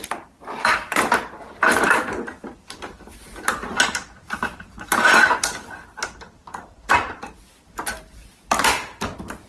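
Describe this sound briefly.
Folding camping table being set up by hand: its metal frame poles clacking and rattling in irregular bursts as the frame is unfolded, and its slatted roll-up tabletop clattering as it is handled.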